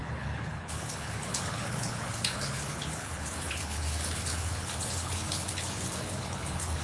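Water running from a tap into a bathroom sink, with scattered drips and splashes, coming in about a second in over a steady low hum.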